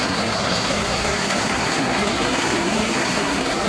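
Mack automated side-loader garbage truck, its diesel engine running steadily while the hydraulic arm lifts a wheeled trash cart and tips it into the hopper.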